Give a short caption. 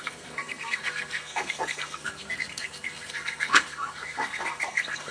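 A small flock of ducks calling with many short, repeated quacks overlapping throughout.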